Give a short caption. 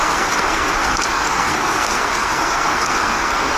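Steady outdoor background noise.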